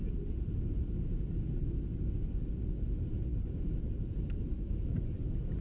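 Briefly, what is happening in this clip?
Cabin noise of a Boeing 777-300ER on short final just before touchdown: a steady low rumble.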